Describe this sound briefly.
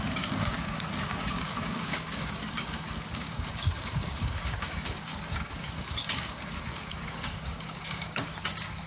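Horse-drawn compost spreader working as a pair of draft horses pull it.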